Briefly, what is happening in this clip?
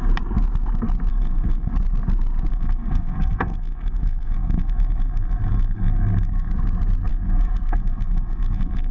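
A mountain bike rolling over a rough dirt trail, heard on a camera riding with it: a loud, steady wind rumble on the microphone with tyre noise and frequent small knocks and rattles from the bike over bumps.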